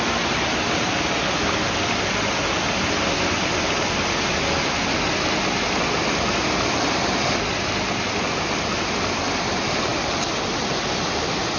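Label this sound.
stream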